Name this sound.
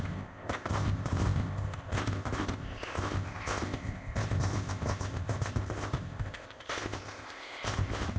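firecrackers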